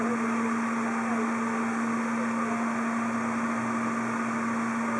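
A steady low electrical hum with an even hiss over it, unchanging throughout.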